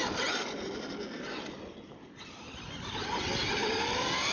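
Radio-controlled scale monster truck's motor whining and rising and falling in pitch with the throttle, over the scrabble of its tyres on dirt, growing louder near the end.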